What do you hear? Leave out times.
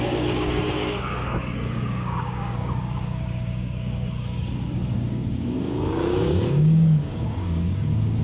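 Drift cars' engines at a start line.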